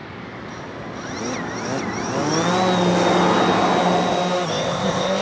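DJI Phantom quadcopter spinning up its four motors about a second in, the pitch rising as it lifts off. It then holds a steady, high propeller whine and buzz while hovering low.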